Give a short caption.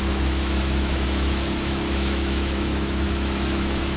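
Jon boat's motor running steadily under way at an even speed, over a continuous rush of wind and water.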